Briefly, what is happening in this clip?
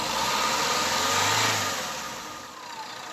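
Chevrolet turbodiesel engine idling steadily while being test-run after repair, its sound still healthy to the mechanic.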